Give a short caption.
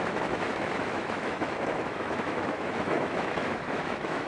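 Steady wind rush over the microphone of a camera mounted on a Sinnis Stealth 125 motorcycle riding at road speed, mixed with the bike's running and road noise.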